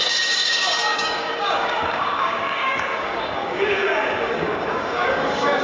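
Ringside boxing bell rung to start the first round, a bright metallic ringing lasting about a second, over crowd voices and shouts in a large, echoing hall.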